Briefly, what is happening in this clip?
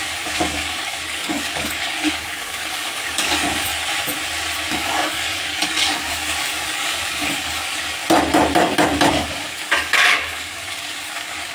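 Chopped okra sizzling as it fries uncovered in oil in a metal kadhai, stirred with a metal slotted ladle that scrapes the pan.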